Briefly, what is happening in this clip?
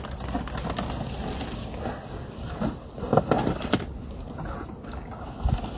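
Rustling and crackling of brush and branches, with scattered light knocks, as a beekeeper in a bee suit moves through the bushes and sets a wooden nucleus box in place beneath a hanging swarm.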